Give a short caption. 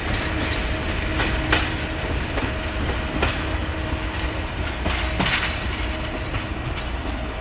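Diesel passenger railcar train pulling away.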